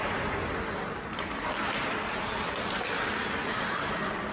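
Ice hockey play: a steady scrape and hiss of skates on the ice, broken by a few sharp clacks of sticks and puck.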